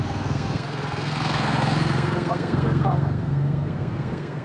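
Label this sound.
vehicle engine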